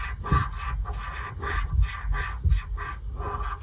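Felt-tip marker colouring in on paper: faint, short scratching strokes, about four a second.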